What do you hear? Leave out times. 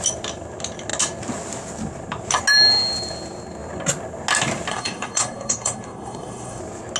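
Steel hand tools clinking and tapping on an engine's cylinder head as the head bolts are loosened and lifted out with a socket.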